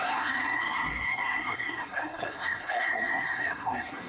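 A woman screaming in fright, long high-pitched shrieks with a short break near the middle, heard as the playback of a filmed clip.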